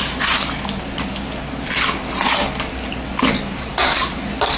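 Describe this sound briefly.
A spoon stirring chicken pieces through a thick yogurt-and-spice marinade in a stainless steel bowl: irregular wet squelching strokes, several of them with a sharper knock.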